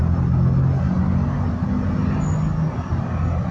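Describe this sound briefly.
Low, steady engine rumble of motor traffic, its pitch shifting a few times.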